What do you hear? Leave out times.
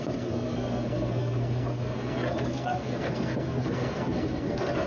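Diesel shunting locomotive engine running steadily as it moves slowly along the track.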